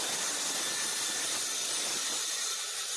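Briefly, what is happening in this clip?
DeWalt circular saw running through a sheet of plywood in one long continuous cut, a steady high hissing whine of blade in wood.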